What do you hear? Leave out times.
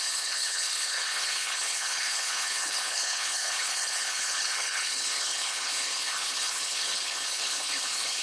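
Belt grinder grinding a steel bar, a steady loud hiss with most of its energy in the upper range, held against the running belt with sparks flying.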